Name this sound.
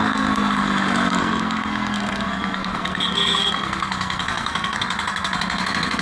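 motorcycle engine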